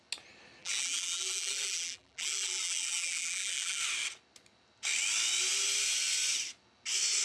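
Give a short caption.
Vessel cordless ball-grip screwdriver driving a long wood screw into raw wood with no pilot hole, run in four short bursts. Its motor whine rises and sags in pitch under the load as the screw gets tight.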